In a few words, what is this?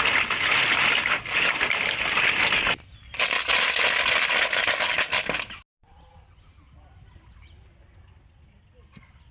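washing snails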